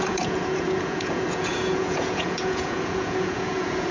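A few light clicks and taps of cables and plastic connectors being handled inside an open server chassis, the sharpest just at the start, then fainter ticks, over a steady low hum.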